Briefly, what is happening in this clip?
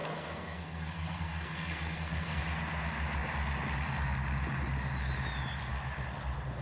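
Military helicopters and aircraft passing low one after another, among them a Eurocopter AS532 Cougar and a Boeing CH-47 Chinook. High turbine whines drop in pitch as they go by.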